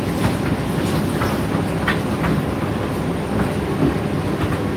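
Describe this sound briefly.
Indesit condenser tumble dryer running: a steady drum rumble and motor hum, with scattered light clicks from the tumbling load.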